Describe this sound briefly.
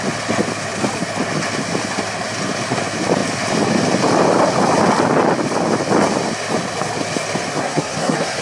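Sugar cane combine harvester running as it cuts cane: a loud, continuous mechanical din, with a tractor engine working alongside and louder surges now and then.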